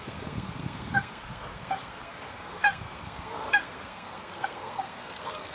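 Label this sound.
swan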